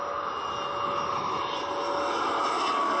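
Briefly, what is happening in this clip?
Bombardier CRJ regional jet's twin General Electric CF34 turbofans on landing approach: a steady jet rumble with a whining tone, growing louder as the aircraft comes closer.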